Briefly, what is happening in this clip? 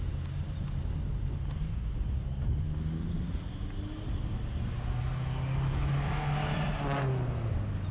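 A motor vehicle passing on the road.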